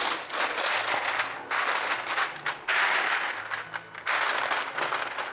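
A sheet of dark car window tint film being handled and crinkled by hand, giving an irregular plastic crackling rustle with a couple of short breaks.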